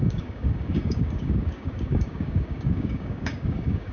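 Spoon clinking against a bowl as a chopped corn and vegetable mixture is stirred: a dozen or so light, irregular clicks over a low, steady room rumble.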